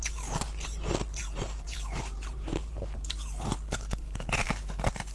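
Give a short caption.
Biting and chewing hard frozen red-coloured ice right at a clip-on microphone.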